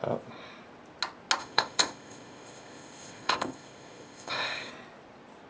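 Metal hand tools clinking as they are handled: a soft knock, then four sharp clinks in quick succession about a second in, another clink, and a brief scrape near the end.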